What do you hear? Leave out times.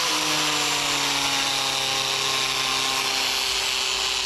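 Electric angle grinder with an abrasive disc running continuously, sanding carved jackfruit-root wood, with a steady grinding hiss. The motor's pitch sags and recovers a few times as the disc is pressed into the wood.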